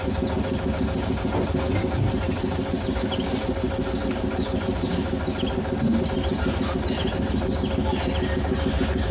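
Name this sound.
ambient hum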